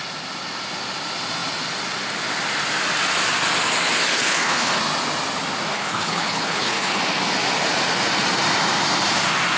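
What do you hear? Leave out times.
Tow trucks and other vehicles driving past.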